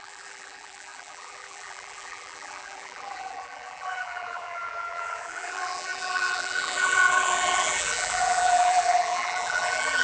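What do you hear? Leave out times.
Handheld electric plunge router running at full speed with a high steady whine.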